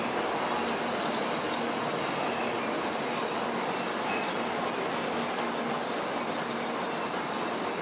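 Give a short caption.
Shinkansen train noise at a station platform.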